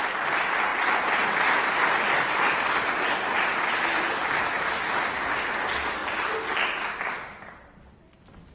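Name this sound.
applause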